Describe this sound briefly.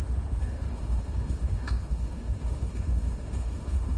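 A steady low rumble throughout.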